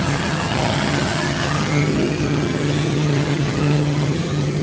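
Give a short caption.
A procession of motorcycles riding past one after another, engines revving, their pitch rising and falling again and again as each bike goes by.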